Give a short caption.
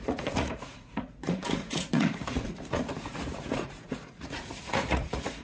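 Plastic mobile phones and packaging handled on a desktop.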